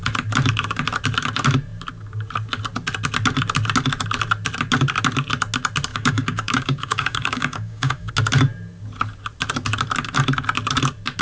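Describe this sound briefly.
Steady typing on a Durgod Taurus K320 mechanical keyboard with Cherry MX Brown switches: a fast, irregular clatter of key presses.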